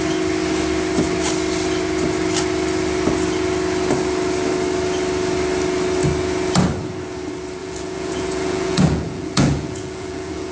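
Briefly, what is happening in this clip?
Meat cleaver chopping a whole fish into steaks on a plastic cutting board.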